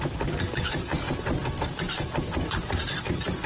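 Wire potato masher mashing cooked black beans in a stainless steel saucepan, its metal repeatedly clicking and scraping against the pan.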